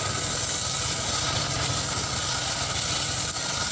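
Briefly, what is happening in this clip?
Homemade engine-driven circular saw bench running steadily while wooden planks are ripped through its blade.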